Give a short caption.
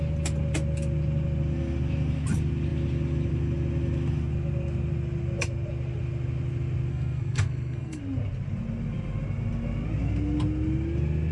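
Case Maxxum 140 tractor engine running steadily while working a field.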